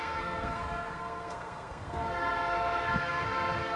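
Air horn of a Norfolk Southern GE C40-8 diesel freight locomotive sounding a steady chord: one blast ending about two seconds in, then after a short break a second, longer blast.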